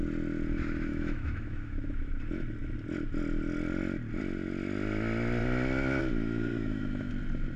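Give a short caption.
Dirt bike engine running while being ridden, revving up through the gears again and again and easing off between runs.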